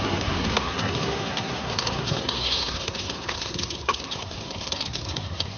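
Oil sizzling and crackling on a large flat frying pan as chive cakes fry in it, a steady hiss dotted with tiny pops, easing slightly in the second half.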